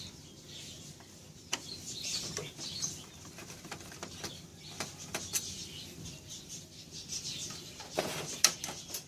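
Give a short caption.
Phillips screwdriver backing screws out of the sheet-metal formatter-board cage of an HP LaserJet 1300 printer: scattered small metallic clicks, taps and scrapes, with quieter stretches between.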